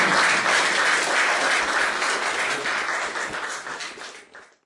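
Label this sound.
applause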